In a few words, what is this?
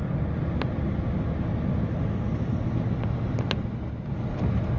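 car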